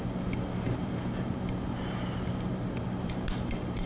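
Small metal clicks and ticks from M3 nylock nuts being finger-threaded onto hex cap bolts through a metal C-channel. A few sharper clicks come about three and a half and four seconds in. A faint low hum runs underneath.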